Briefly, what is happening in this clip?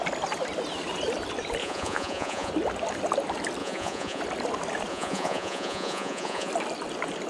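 Steady rush and trickle of a fast mountain river flowing around a wading angler, with small ticks from the spinning reel as he cranks in the lure.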